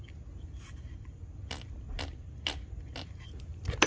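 Scattered light clicks and taps of small metal engine parts being handled on a workbench, a few in the second half and the sharpest near the end, over a low steady hum.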